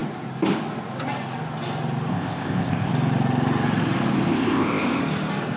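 Two sharp knocks right at the start, then a motor vehicle's engine passing by, swelling for a couple of seconds and fading away.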